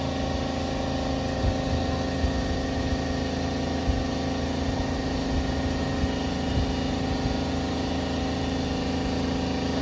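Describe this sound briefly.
Steady hum of a running machine, with several constant tones, unchanging throughout.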